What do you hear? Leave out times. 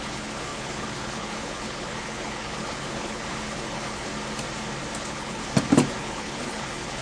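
Steady hum of a fan or air conditioner.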